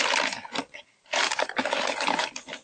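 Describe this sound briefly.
Plastic sheeting crinkling and rustling in irregular bursts as small plastic flower pots are pushed into place on it inside a large plastic planter, with a few sharp clicks and knocks of plastic on plastic.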